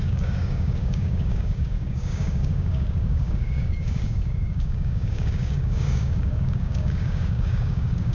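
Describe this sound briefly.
Wind buffeting the microphone: a steady, heavy low rumble, with a few faint short high tones over it.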